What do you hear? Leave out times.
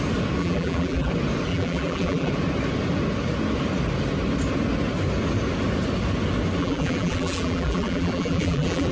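Steady rumble of a New York City R160 subway car in motion, heard from inside the car, with a few faint clicks.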